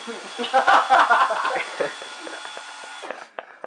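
Cordless drill motor running at a steady, high whine for a little over three seconds, spinning a rag doll held under its chuck, then stopping.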